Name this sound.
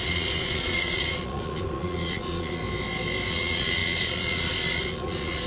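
wood lathe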